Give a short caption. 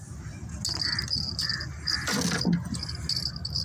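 Insects chirring steadily at a high pitch over a low rumbling background.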